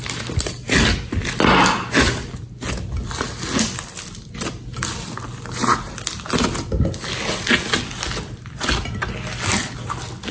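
Glossy slime being stretched, squeezed and kneaded by hand: irregular sticky clicks, pops and squelches, the loudest about one and a half seconds in.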